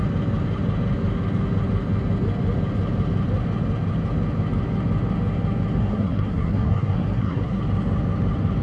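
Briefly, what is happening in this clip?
Diesel switcher locomotive's engine idling, a steady low hum with no change in speed.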